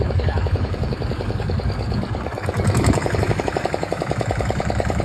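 Fishing boat's engine running steadily under way, a low rumble with a rapid, even beat. A brief sharp sound rises over it about three seconds in.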